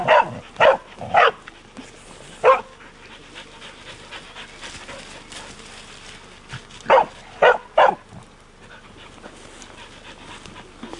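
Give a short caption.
Young pig dogs barking in short bursts while bailing a young boar. The barks come in clusters with quiet gaps.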